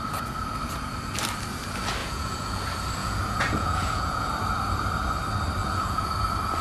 Sound effects > Objects / House appliances
Light Sizzle
sizzling in a pan. Iphone recording
Cooking, pan, stove, tortilla, water